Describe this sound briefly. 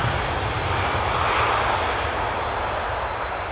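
Airbus A330-200's twin Pratt & Whitney PW4000 turbofans spooling up to takeoff thrust with a rising whine.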